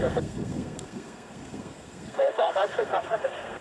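Air traffic control radio chatter from an airband scanner, thin and clipped: a brief tail of one transmission at the start, then another short call about two and a half seconds in. Underneath is a low, gusty rumble of wind on the microphone that dies away after about a second and a half.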